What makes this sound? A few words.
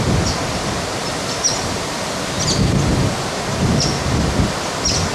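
bird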